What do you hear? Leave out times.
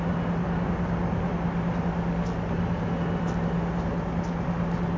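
Diesel locomotive of a stopped MARC commuter train running with a steady low hum.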